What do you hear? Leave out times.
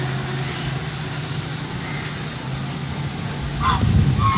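Domestic geese honking: mostly faint calls.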